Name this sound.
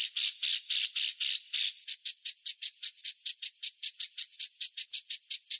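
songbird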